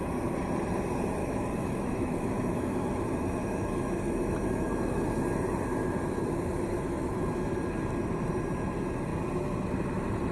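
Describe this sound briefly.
Steady jet-turbine noise from the Lockheed C-5M Super Galaxy's ground operations.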